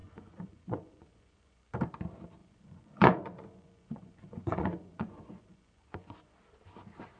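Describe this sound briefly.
Irregular knocks, thuds and clatter of toys and objects being handled and shifted about, with short pauses between bursts.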